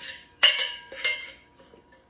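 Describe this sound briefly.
Metal spoon clinking and scraping against a stainless steel saucepan as hot marinade is scraped out of it.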